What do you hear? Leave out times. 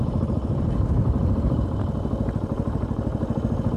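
Benelli TNT 125's 125 cc single-cylinder engine running at low revs as the motorcycle moves slowly along a gravel lane.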